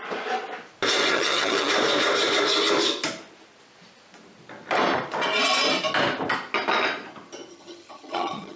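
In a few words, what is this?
file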